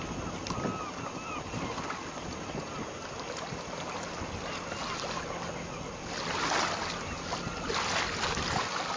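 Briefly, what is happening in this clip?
Wind buffeting the microphone, with water lapping and splashing. The wind comes in gusts, and a few faint short high chirps come through.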